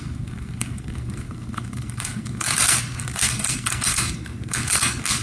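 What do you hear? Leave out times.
3x3 Rubik's Cube being turned by hand.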